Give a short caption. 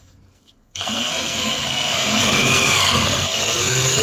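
Bench drill press boring holes through a Kydex sheet.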